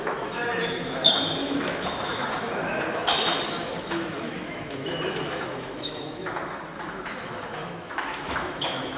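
Table tennis balls clicking sharply off bats and tables at an irregular pace in an echoing sports hall, the loudest hit about a second in, over a background murmur of voices.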